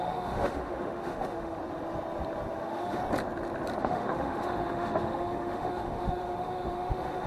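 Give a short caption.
Electric scooter motor whining at a steady pitch while riding, with scattered clicks and knocks from the scooter going over the road surface.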